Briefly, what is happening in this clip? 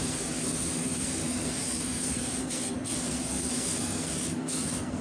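Gravity-feed air spray gun hissing as it sprays a light coat of gold pearl paint onto a helmet, with several brief breaks in the hiss.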